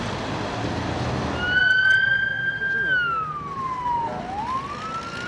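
Ambulance siren sounding: it comes in about one and a half seconds in on a high note, holds it, falls slowly, then rises again, in a wail pattern. Before it there is a steady rush of outdoor noise.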